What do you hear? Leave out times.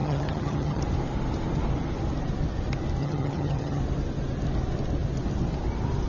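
Steady storm noise, mostly a deep wind rumble.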